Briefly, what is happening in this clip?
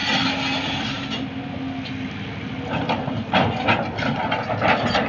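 Volvo crawler excavator's diesel engine running with a steady hum.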